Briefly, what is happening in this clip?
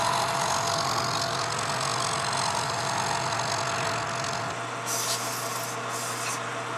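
A metal lathe runs with a steady hum while a hand file rasps against the spinning bronze hub.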